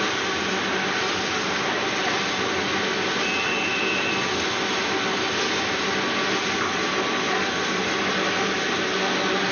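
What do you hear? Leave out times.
SWAFM 1050 automatic thermal film laminating machine running: a steady mechanical hum and whirr.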